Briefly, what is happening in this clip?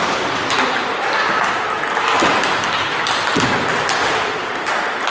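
Table tennis balls clicking against bats and table tops in doubles play, many sharp, irregular clicks overlapping from several tables at once.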